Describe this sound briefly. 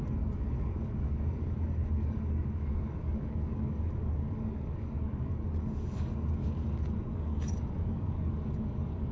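Steady low road and engine rumble inside the cabin of a moving Ford car, with a few faint ticks.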